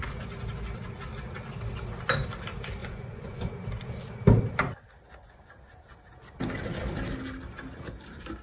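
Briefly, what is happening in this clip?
A stiff brush scrubbing dirt and dust off an old TV circuit board: a steady scratchy rustle with scattered small clicks and knocks against the board.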